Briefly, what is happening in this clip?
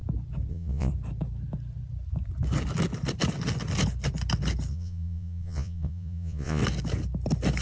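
Marmot scraping and shuffling earth and dry grass in its burrow, the sound of it plugging the entrance before hibernation.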